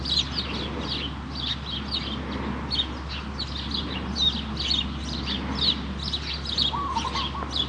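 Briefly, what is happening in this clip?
Songbirds chirping continuously, a dense stream of short, high calls over a steady low hum.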